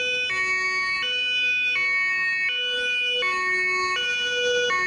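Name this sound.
siren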